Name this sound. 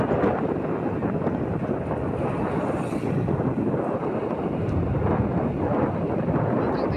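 vehicle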